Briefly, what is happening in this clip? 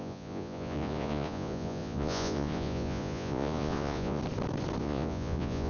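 Steady rush of wind buffeting the microphone of a camera riding on an unpowered RC slope glider in flight.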